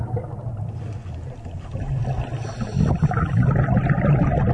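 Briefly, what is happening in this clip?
Scuba diver breathing through a regulator underwater.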